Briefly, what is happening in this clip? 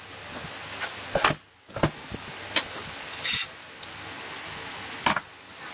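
Metal parts being set down on a board on a wooden workbench: a threaded steel rod and two ball bearings, giving a scatter of short clinks and knocks.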